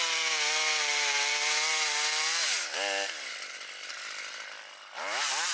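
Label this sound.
chainsaw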